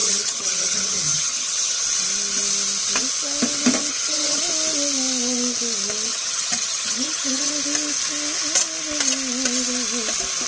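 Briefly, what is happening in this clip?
Chopped okra frying in a steel pan, sizzling steadily while a spatula stirs it, with occasional sharp clicks of the spatula against the pan. A faint wavering tone runs underneath.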